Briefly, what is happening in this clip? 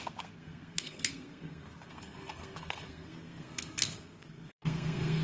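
Hard plastic clicking and snapping as hands pry the lens housing of a black plastic headset apart to free its lenses, with several louder snaps among the small clicks.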